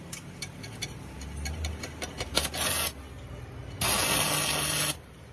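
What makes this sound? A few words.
arc welder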